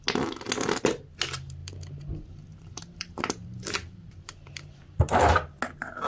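Goooze Candy Flossaccino slime, a glossy pink slime with small blue beads, squeezed and pressed by fingers in its plastic cup: irregular crackling, popping squishes with a crunch from the beads, the loudest burst about four and a half seconds in.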